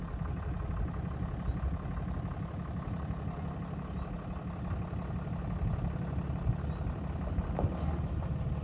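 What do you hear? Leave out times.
Ram pickup truck engine running at low speed as it pulls a loaded gooseneck trailer.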